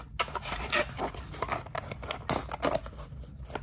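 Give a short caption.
Cardboard watch packaging being handled: flaps and box edges scraping, tapping and rubbing in a quick run of short clicks and rustles.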